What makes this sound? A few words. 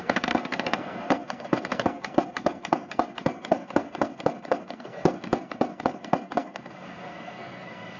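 machine gun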